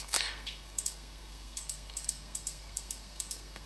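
Computer mouse clicking: a run of faint, quick clicks, several a second and often in close pairs.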